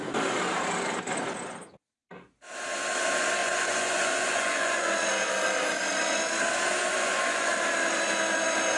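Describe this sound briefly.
Drill press running and boring a centre hole through a plywood disc: a steady machine whine that dips slightly under load.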